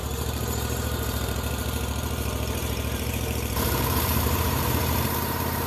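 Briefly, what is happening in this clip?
Wood-Mizer LT40 portable band sawmill's engine running steadily.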